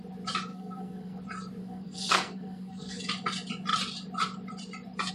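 Salt shaken from a salt canister into a metal spoon: about a dozen short, irregular, gritty spurts of grains hitting the spoon, over a steady low hum.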